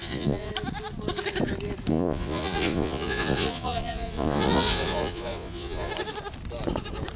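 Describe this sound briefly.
A herd of goats bleating, many calls overlapping and wavering in pitch.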